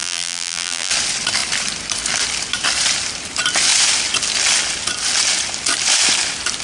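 A small hand pick scraping and chopping into a bank of dry fallen leaves and soil, in repeated irregular strokes about a second apart: crackling rustle of dry leaves with occasional sharp clicks of grit and small stones.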